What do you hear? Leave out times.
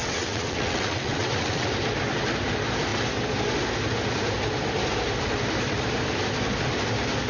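Gorenje WNHEI front-loading washing machine spinning hard with a load of soaking wet clothes: a loud, steady rumble with rattling as the machine shakes itself apart.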